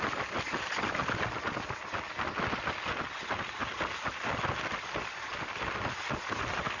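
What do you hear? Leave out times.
Train running at speed, heard at an open coach door: a loud, steady rush of wind and wheel noise, with irregular rattling and clatter from the wheels on the rails.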